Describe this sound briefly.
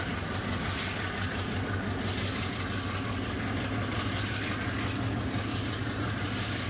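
Chinese diesel locomotive's engine running under load as it hauls a heavy freight train, a steady deep throbbing drone. A few short high-pitched rasps from the wheels and wagons come through at times.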